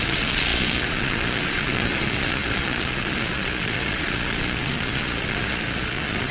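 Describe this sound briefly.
Car driving along a sand beach, heard through a camera mounted on the outside of the body: a steady rush of wind over the microphone with tyre and engine noise underneath.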